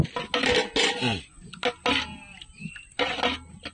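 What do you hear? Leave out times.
Metal cooking vessels knocked and handled.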